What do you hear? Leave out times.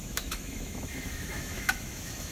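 Ex-Den Haag PCC tram set running past on its track: a steady low rumble from the running gear, with a few short sharp clicks scattered through it.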